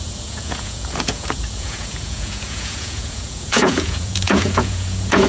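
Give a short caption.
Sharp chopping strikes of a hand-swung cane cutter blade slashing through tall weed stems: two spaced strokes.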